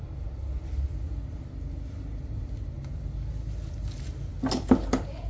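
Steady low rumble of background noise, with a quick cluster of three sharp knocks near the end, from cake-decorating tools being handled on the work surface.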